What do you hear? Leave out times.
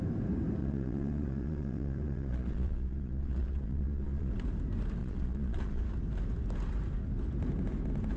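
Boeing 737-200's Pratt & Whitney JT8D turbofan engines in reverse thrust during the landing rollout, heard from inside the cabin as a loud, steady low rumble with a few light clicks and rattles.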